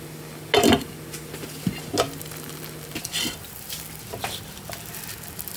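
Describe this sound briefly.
Kitchen handling sounds from making a cheese-crusted egg toast in a nonstick pan.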